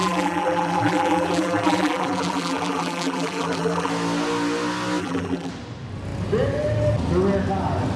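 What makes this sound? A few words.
pulling tractor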